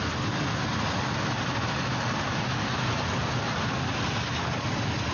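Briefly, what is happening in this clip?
A freight train of open-top wagons rolling past on the rails, a loud steady rumble of wheels on track.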